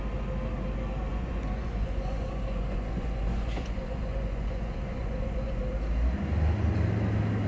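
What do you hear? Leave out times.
Mercedes-Benz R107 500SLC AMG's 5.0-litre V8 idling steadily, heard from inside the cabin.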